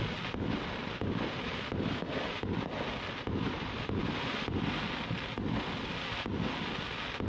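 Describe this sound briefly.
Aerial fireworks going off in a continuous barrage.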